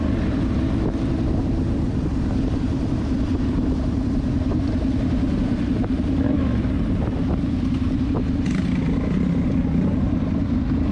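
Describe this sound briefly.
Motorcycle engines running together in a procession, several engine notes rising and falling over a steady low rumble.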